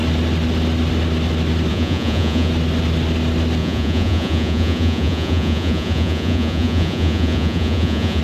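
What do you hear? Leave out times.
Cessna 172's piston engine and propeller heard from inside the cabin, a loud steady drone with a deep hum and unchanging pitch, running at constant power.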